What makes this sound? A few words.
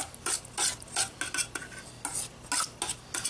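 spoon and bowl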